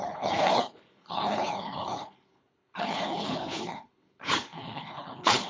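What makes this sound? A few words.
dog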